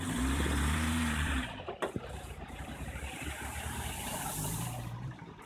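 An engine revs loudly for over a second. After a sharp click about two seconds in, an old military-style off-road vehicle drives through a shallow river ford with its engine running, its wheels throwing up splashing water, loudest just before the end.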